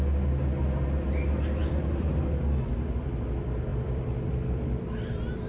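Scania OmniCity double-decker bus's diesel engine running under way, heard inside the lower deck as a steady, deep drone, a little louder in the first couple of seconds and easing slightly after that.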